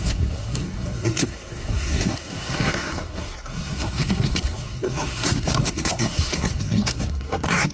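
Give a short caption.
An armado (thorny catfish) out of the water, croaking in repeated low grunting pulses as it is handled.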